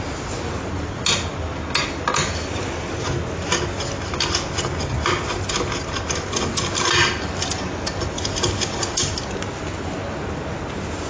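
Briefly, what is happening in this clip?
Hand tools working the small screws out of a 3D printer's aluminium heat bed.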